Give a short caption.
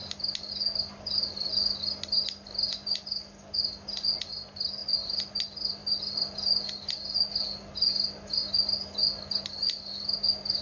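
Crickets chirping in a steady, high, pulsing trill, with a low steady hum underneath and a few faint clicks.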